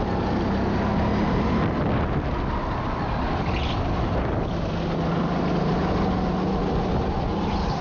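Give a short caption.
Go-kart engine running at speed during a lap, its note repeatedly rising under acceleration and dropping off as it slows for corners.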